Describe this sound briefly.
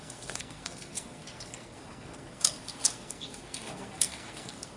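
Paper slips being handled and sorted: light rustling and shuffling, with a few sharp clicks or taps.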